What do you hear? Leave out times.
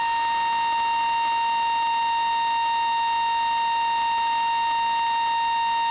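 Steady high test tone with overtones from a Westinghouse W516M valve radio's loudspeaker, turned up loud, holding one pitch throughout. It is the signal generator's modulation tone coming through the set while it is fed a 455 kHz signal for IF alignment.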